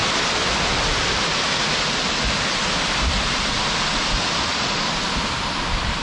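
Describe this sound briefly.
Steady rush of flowing water, an even hiss that holds unchanged.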